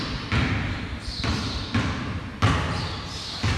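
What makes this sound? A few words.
basketball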